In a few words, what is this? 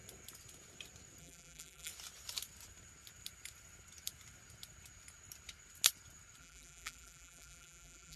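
campfire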